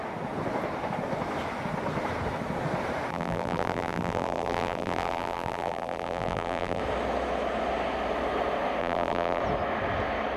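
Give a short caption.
Express passenger trains running at speed.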